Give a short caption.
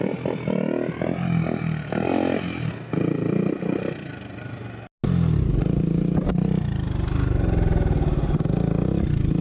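Hero Honda motorcycle's single-cylinder four-stroke engine running loud through an M4 aftermarket exhaust with the dB killer removed, its note rising and falling as the rider revs and rides.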